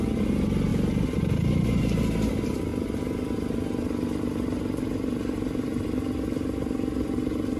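Suzuki 9.9 hp fuel-injected four-stroke outboard running at idle, briefly revving up about a second in and settling back to idle.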